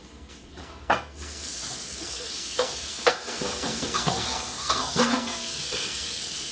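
A steady hiss sets in about one and a half seconds in, with a few sharp clinks and knocks of dishes.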